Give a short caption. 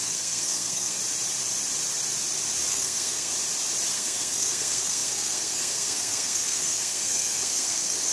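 Steady, unbroken rush of water from a mountain waterfall cascading down rock.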